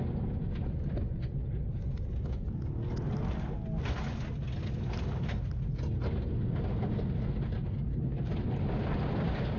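Toyota GR Yaris's turbocharged three-cylinder engine and tyres, heard from inside the cabin while it is driven hard on wet gravel: a loud low rumble, with gravel rattling against the underbody in clusters, busiest about three to four seconds in.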